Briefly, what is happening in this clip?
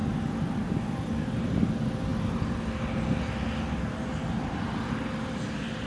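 John Deere C670i HillMaster combine harvester running steadily, a constant low drone with a held hum over it.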